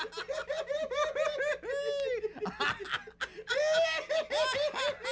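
High-pitched giggling laughter: a long run of quick, short "hee" bursts with a couple of longer held squeals.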